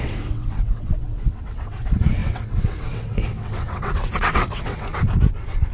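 A dog panting hard close to the microphone, worn out and hot from running. About four seconds in there is a louder patch of rustling as its fur brushes the camera.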